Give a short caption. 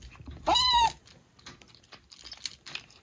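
Kittens eating from a food bowl.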